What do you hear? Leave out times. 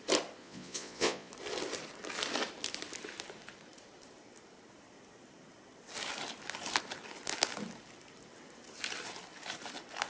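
Crunchy slime being squeezed and worked by hand, giving irregular crackling and crinkling pops.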